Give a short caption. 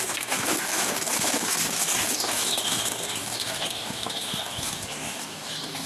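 Ridden horse trotting on a sand arena surface.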